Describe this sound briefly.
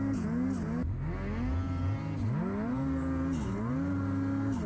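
Ski-Doo Gen 5 Turbo R snowmobile's turbocharged two-stroke engine running hard.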